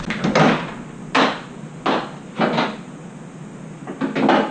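A series of short clunks and knocks, about five spread over a few seconds, as the hood of a Ford Mustang Shelby GT350 is unlatched and lifted open.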